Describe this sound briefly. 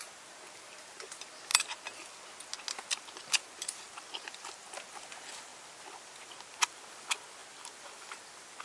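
A man eating noodles with bamboo chopsticks and a metal spoon.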